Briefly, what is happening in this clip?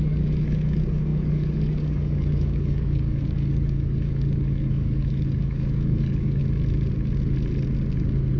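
Motorcycle engine running at a steady cruising speed, its drone holding nearly one pitch, over a continuous low rumble of tyres on a gravel road and wind.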